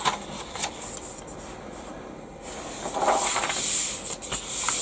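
Paper instruction booklet being handled: a few light taps and paper rustles, then a louder crinkling rustle from about three seconds in as the pages are folded open and pressed flat by hand.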